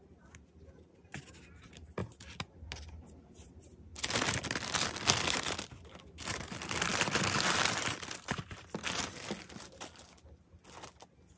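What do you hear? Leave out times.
Clear plastic packaging crinkling as it is handled and opened.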